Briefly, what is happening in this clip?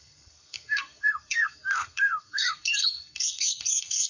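Juvenile drongo singing: fast, chattering series of high notes alternating with runs of short down-slurred whistles lower in pitch, broken by a couple of brief pauses.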